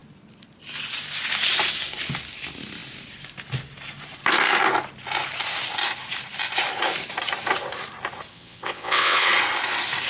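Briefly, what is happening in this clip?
Crinkling and tearing of protective wrapping as it is pulled off a gold metal chain strap, with the chain's links clinking as it is handled.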